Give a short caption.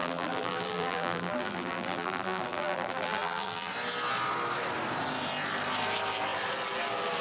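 Late model stock cars' V8 engines racing at full throttle around a short paved oval, several cars at once. The engine pitch swells and bends up and down as the pack passes, again and again.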